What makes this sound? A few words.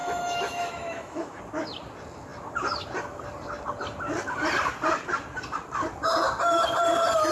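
rooster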